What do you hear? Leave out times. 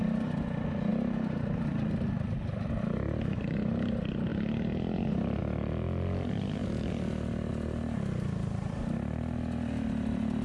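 Mini bike's small engine running under load, its pitch rising and falling again and again as the throttle is worked along a dirt trail.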